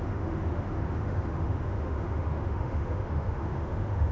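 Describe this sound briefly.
Steady cabin noise of an Airbus A320 in cruise heard inside the lavatory: a constant low rumble of engines and airflow with a faint high whine, and a few light clicks.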